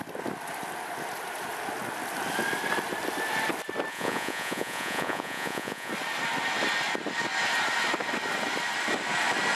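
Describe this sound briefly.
Airbus A320 turbofan engines running as the airliners taxi.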